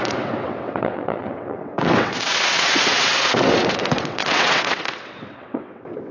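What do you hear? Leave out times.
Fireworks going off.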